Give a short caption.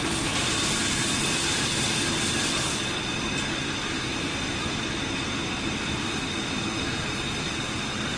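Steady mechanical noise from a powder-coating spray booth: the extraction fan running, with the hiss of compressed air from the powder spray gun.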